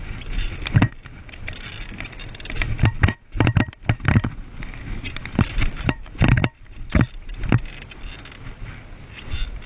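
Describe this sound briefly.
2014 Devinci Jackson mountain bike rattling and clattering as it is ridden over wooden skinnies, rocks and gravel: irregular sharp knocks and jangling from the chain and frame over a steady rush of tyre noise.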